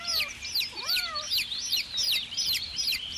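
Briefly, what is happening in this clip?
Several young chicks peeping non-stop, a rapid stream of high, falling peeps.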